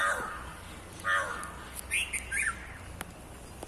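Crows cawing: two harsh caws about a second apart, followed by a few short, higher chirps.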